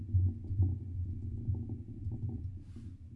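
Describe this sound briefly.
Computer keyboard typing: quick runs of dull, low key clicks in two stretches.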